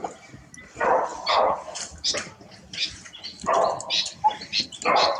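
A few short animal calls, spaced about a second or more apart, with small high chirps between them.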